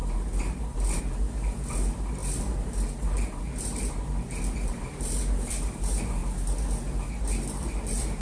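Cabin of a funitel-type ropeway gondola riding the haul cable: a steady low rumble with a faint hum, and light rattling clicks about once a second.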